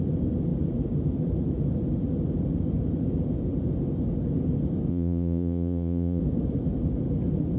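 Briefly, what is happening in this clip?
Steady cabin noise inside a Lufthansa Airbus A320neo in flight after takeoff: the constant deep rumble of its Pratt & Whitney geared turbofan engines and airflow past the fuselage, heard from a seat over the wing, with a faint steady hum.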